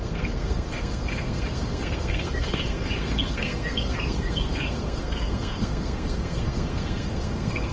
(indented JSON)
{
  "title": "卑南里, Taitung City - Birds and Aircraft",
  "date": "2014-09-09 08:43:00",
  "description": "Birdsong, Traffic Sound, Aircraft flying through, The weather is very hot\nZoom H2n MS +XY",
  "latitude": "22.78",
  "longitude": "121.11",
  "altitude": "36",
  "timezone": "Asia/Taipei"
}